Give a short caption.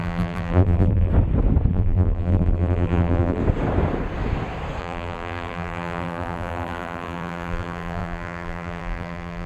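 Riding noise from a camera on a moving bicycle: wind rumbling on the microphone over tyre noise on paving, with a steady low hum under it for the first two-thirds.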